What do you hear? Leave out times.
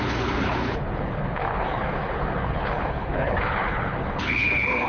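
Ice hockey being played on an indoor rink: skates scraping the ice and sticks and puck clacking.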